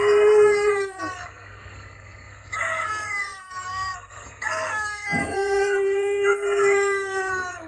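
English bulldog howling: a long, steady howl that ends about a second in, and another from about five seconds in. Between them come shorter, higher howls that fall in pitch.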